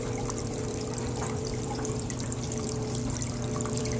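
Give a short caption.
Water running and trickling steadily over a constant low hum.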